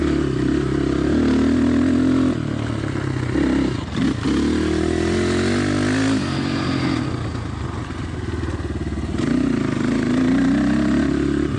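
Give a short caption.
Orion RXB250 dirt bike engine under way, its pitch climbing and dropping back over and over as the throttle is worked and the gears change.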